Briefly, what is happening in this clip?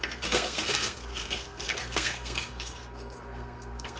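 Coins in a coin pusher arcade machine: quarters clinking and dropping against the metal playfield and the coin pile in scattered bursts.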